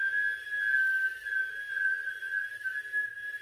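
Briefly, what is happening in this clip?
A woman whistling a single steady note through pursed lips as she draws a long breath in, the whistling breath of a Sitali-style pranayama.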